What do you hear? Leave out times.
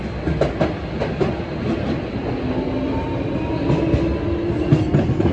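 Hankyu 7000 series electric train pulling away and picking up speed, heard from the driver's cab: a motor whine that rises steadily in pitch, with the wheels clacking over rail joints and points.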